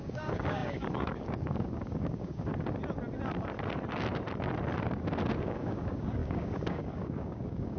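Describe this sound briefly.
Strong wind buffeting the microphone over the steady rush of storm waves breaking and washing over the breakwater rocks.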